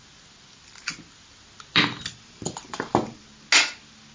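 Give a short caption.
Hands working a white plastic lamp socket onto a two-core cable, making several sharp plastic clicks and knocks.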